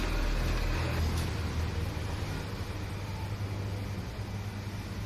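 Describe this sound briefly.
Pneumatic tyre changer at work.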